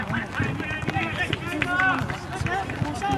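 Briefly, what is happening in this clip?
Teenage footballers shouting calls to one another across an outdoor pitch during play, in short bursts throughout, too distant and overlapping to make out words.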